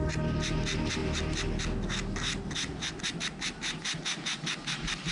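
Red-brown pastel pencil hatching on toned drawing paper: quick back-and-forth scratching strokes, about five a second, steady in rhythm.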